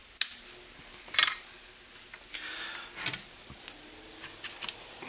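A few light, scattered clicks and taps from hand work with a soldering iron and solder wire on a circuit board, over a quiet background.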